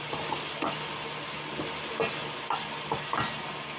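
Wooden spatula stirring and scraping pork sisig in a stainless steel pan, with irregular knocks against the pan over a steady frying sizzle.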